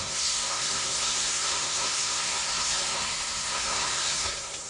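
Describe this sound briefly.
Cutting torch hissing steadily as it cuts a long strip from steel plate.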